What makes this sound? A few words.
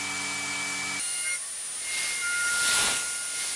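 milling machine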